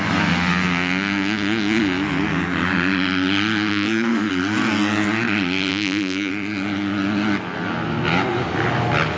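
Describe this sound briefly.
Motocross race bike engines revving, the pitch rising and falling again and again as the throttle is opened and chopped.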